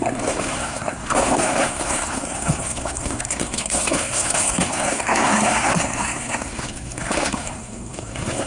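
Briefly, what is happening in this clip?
Shallow water splashing and sloshing around legs wading through a flooded rice paddy, in irregular splashes.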